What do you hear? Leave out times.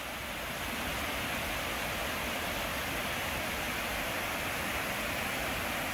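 Water rushing over a low concrete river weir: a steady, even rush.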